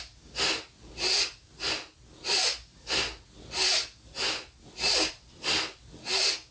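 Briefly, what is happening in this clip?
A person breathing fast and forcefully through the nose during a kundalini yoga breathing exercise.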